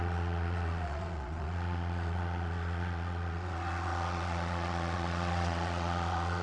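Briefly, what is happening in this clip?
Bobcat 763 skid-steer loader's engine running under load as it digs, a steady drone whose pitch dips and recovers now and then as the load changes.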